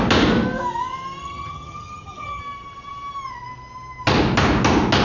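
Heavy pounding on a front door, four blows in about a second, then a single long wavering wail, then four more hard blows near the end.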